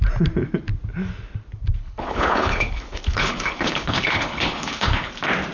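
A rock dropped down a mineshaft, clattering and knocking against the rock walls as it tumbles down. The clatter starts about two seconds in and carries on as a rapid string of knocks.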